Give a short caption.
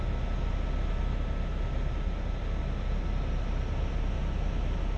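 Helicopter cabin noise in flight: the engine and rotor give a loud, steady drone with a faint steady whine over it.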